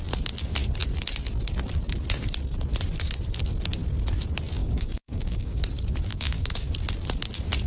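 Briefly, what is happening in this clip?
Wood fire crackling: a dense run of small pops and snaps over a low rumble.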